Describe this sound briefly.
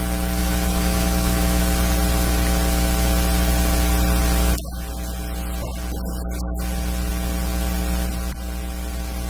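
Electrical mains hum with hiss on the audio feed: a steady buzz of many evenly spaced tones.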